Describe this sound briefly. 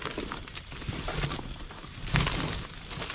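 Footsteps and rustling through grass and brush, a steady run of irregular swishes and small crackles.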